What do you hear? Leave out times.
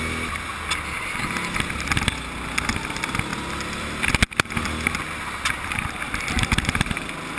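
Go-kart engine revving.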